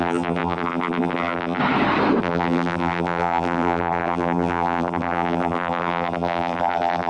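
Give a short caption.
Military jet aircraft flying low overhead: a loud jet roar that swirls and sweeps in pitch as it passes.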